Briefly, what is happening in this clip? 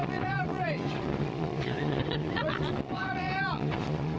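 Outboard motor on a small aluminium boat running at speed, a steady drone that dips in pitch a couple of times, with spray and wind on the microphone.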